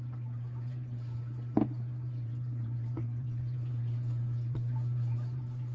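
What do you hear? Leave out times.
A steady low hum, with two sharp knocks.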